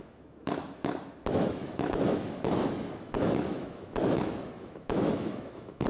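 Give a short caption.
A 49-shot, 1-inch consumer fireworks cake firing its shots in quick succession.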